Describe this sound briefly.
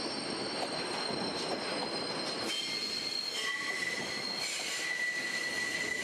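A train's steel wheels squealing against the rails as it moves slowly through curved track, over steady rail rumble.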